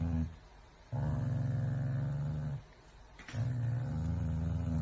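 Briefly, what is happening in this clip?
A corgi growling over a box of dog chews.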